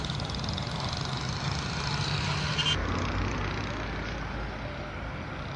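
Tanker truck's engine running as it drives past, with a second vehicle following. The sound cuts off abruptly about two and a half seconds in to a quieter low rumble.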